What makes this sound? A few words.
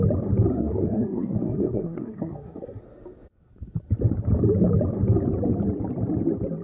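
underwater water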